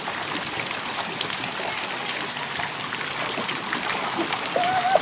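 Water fountain jets splashing steadily into a stone basin, with a child's hands splashing in the water.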